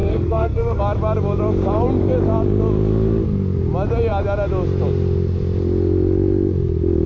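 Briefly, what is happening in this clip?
Bajaj Pulsar 200NS single-cylinder engine running under way through an aftermarket Akrapovic-style exhaust, its pitch dropping and climbing again several times as the rider works the throttle and gears.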